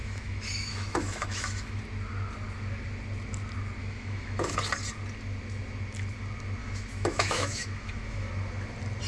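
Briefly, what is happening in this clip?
Stainless steel bowls and a metal spoon clinking now and then as puppy kibble is dished out.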